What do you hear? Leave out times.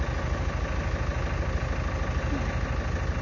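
A machine's engine running steadily at idle, with a low, rapid throb and a constant hum.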